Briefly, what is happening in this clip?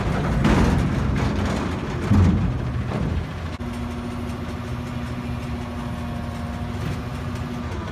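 McNeilus front-loader garbage truck at work: the diesel engine revs and falls as it drives the hydraulic arms, with metal bangs and hisses from dumpsters and air brakes.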